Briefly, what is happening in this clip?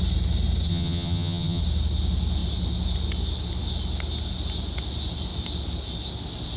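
Steady outdoor insect chorus, high and fast-pulsing, over faint scattered ticks of a lock pick working the pins of a Paclock camlock cylinder.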